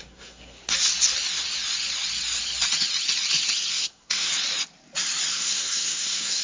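Aerosol can of spray adhesive hissing as it sprays: one long spray of about three seconds, a short burst, then another long spray.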